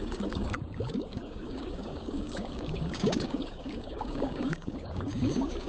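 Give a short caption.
Flowing water splashing and churning steadily around the submerged paddles of a small prototype water wheel.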